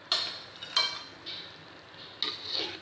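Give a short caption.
A metal spoon clinking and scraping against an aluminium wok as the cooked fish is scooped out, in four separate bursts of sharp knocks and short scrapes.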